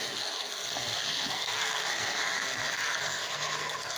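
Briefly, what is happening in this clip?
Fleischmann BR 70 H0-scale model steam locomotive running on its track, its small electric motor whirring steadily.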